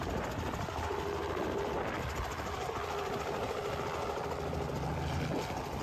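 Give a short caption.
Small Robinson helicopter's rotor and engine running steadily close by, as it hovers low and sets down on the pad and keeps running on the ground.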